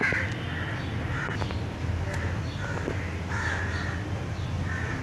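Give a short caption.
Birds calling repeatedly in short calls, with a few sharp clicks.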